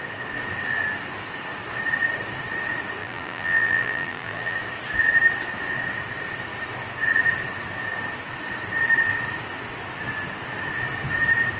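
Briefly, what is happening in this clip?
Tropical jungle insect chorus at night.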